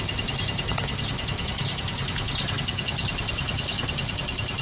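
Aftertreatment fuel doser valve on a Navistar MaxForce DT diesel clicking rapidly and evenly, several clicks a second, as it is pulsed open and shut by a key-on, engine-off actuator test at a low duty cycle.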